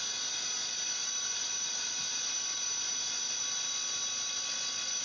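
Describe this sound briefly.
Belt-drive reduction unit running on a test stand at a steady speed: an even, high-pitched mechanical whine made of several steady tones.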